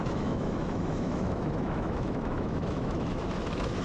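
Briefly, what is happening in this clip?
Steady rush of wind over the microphone while riding a Talaria Sting electric dirt bike at speed, with the ride's rumble underneath.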